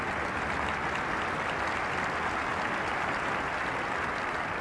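Stadium crowd applauding: a steady wash of clapping from the stands.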